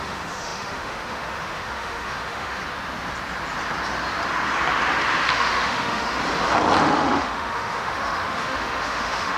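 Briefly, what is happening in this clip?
City street traffic: a steady hum of road noise with cars passing by one after another, each swelling and fading.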